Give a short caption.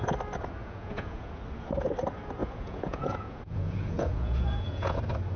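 Sharp clicks, knocks and light clinks of hands handling a toy ride-on jeep's plastic wheel and fitting a chrome plastic hub cap onto it, close to the microphone.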